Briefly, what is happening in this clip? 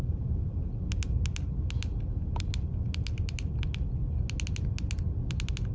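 Key presses on a Baofeng UV-5R handheld radio's rubber keypad: many short clicks in quick, irregular runs as a frequency is keyed in and saved to a memory channel. A steady low rumble runs underneath.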